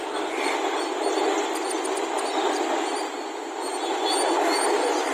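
Small birds chirping in short, repeated high calls over a steady outdoor hiss.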